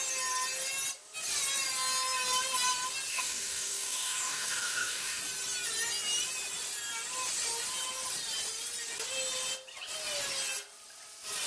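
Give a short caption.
Angle grinder with a thin cutting disc slicing through a steel drum: a steady motor whine over a harsh grinding hiss, its pitch wavering as the disc bites, with several short breaks.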